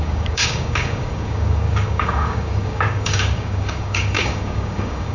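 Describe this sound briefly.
Allen key working a bolt through the seat into the bench back.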